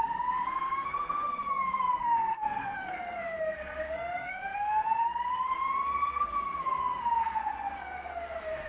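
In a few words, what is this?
siren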